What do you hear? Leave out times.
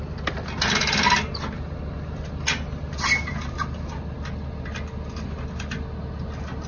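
Metal clinks and rattles of straps and hardware.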